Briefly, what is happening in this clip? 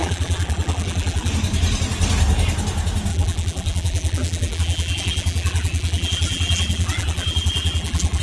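A steady low engine or motor hum with a fast, even pulse, with a few light metal clicks from clutch parts and tools being handled.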